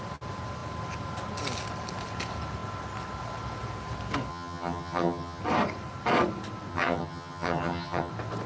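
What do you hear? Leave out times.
Steady mechanical hum with a constant thin whine, like an idling vehicle engine.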